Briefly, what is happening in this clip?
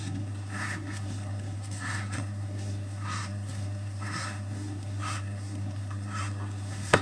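Pencil on paper, scratching out short strokes and dots, with a few sharp taps against the table, over a steady low hum.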